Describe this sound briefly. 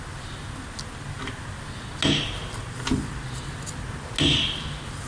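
Three sharp metallic knocks, each ringing briefly, with a fainter knock between the first two, as the turbine side of a removed VW Touareg 3.0 TDI (BKS) turbocharger is handled and its turbine wheel is worked by hand. The turbo's exhaust side is broken.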